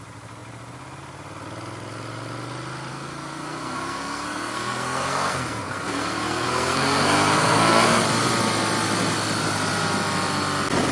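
Ducati Monster's V-twin engine accelerating hard through the gears, its pitch climbing and dropping back at upshifts about five and a half seconds in and again just past eight. Wind rush on the helmet microphone grows as the speed builds.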